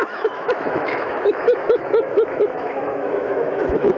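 Audience laughing, with one person's quick, rhythmic laughter standing out through the middle.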